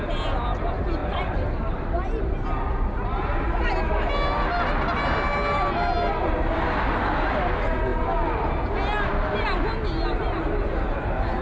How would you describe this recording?
No-nuke Movement occupy Zhong Xiao W. Rd.